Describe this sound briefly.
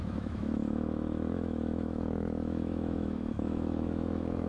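Yamaha Warrior 350 quad's single-cylinder four-stroke engine, with an aftermarket Rossier exhaust, running under load on the trail.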